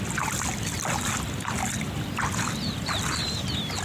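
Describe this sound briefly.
Wading through shallow water: faint, irregular sloshing and splashing from legs moving through the water, with a few faint bird chirps.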